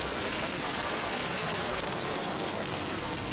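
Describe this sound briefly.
A space rocket lifting off, its engines heard from afar as a steady, even rumble with hiss.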